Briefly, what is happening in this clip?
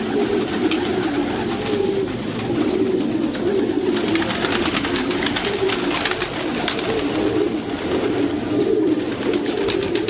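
A flock of fancy pigeons cooing continuously, many birds overlapping into a steady low warble.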